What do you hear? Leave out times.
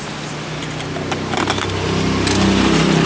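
A few sharp clicks.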